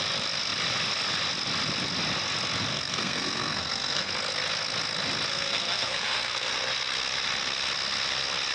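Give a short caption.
The engine of a crash-repaired Piper Super Cub running steadily on the ground with its propeller turning, as the light plane is ground-run and taxied on rough terrain. This is the first running of the engine after the propeller was replaced.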